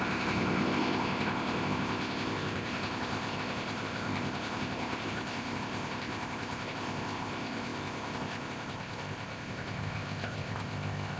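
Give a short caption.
Sonalika DI 750 tractor's diesel engine running steadily under way, heard close up from the driver's seat.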